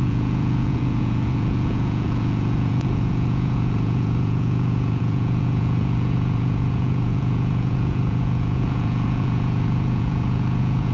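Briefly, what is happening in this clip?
1996 Harley-Davidson XLH883 Sportster's air-cooled V-twin running under way.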